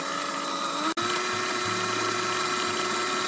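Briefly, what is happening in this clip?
Stand mixer's electric motor running steadily while its dough hook kneads dough in a metal bowl.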